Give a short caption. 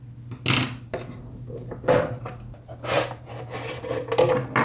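Handling sounds of a plastic-cased bench power supply being taken apart: scattered clicks, knocks and thuds as its knob and parts come off and the case is lifted away from the chassis.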